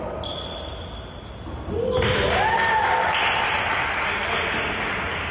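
Basketball crowd cheering and clapping, with a shout, swelling suddenly about two seconds in and slowly dying away.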